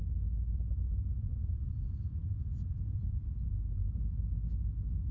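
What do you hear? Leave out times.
Steady low road rumble of a car on the move, heard from inside the cabin: engine and tyre noise.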